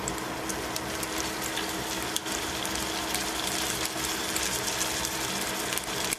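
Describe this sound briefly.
Chicken wings sizzling as they pan-fry in a stainless steel pan, a steady dense crackle with a steady hum underneath.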